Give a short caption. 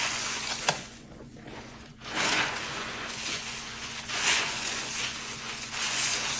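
A foam-soaked sponge in a basin of Roma detergent suds squeezed and kneaded by rubber-gloved hands.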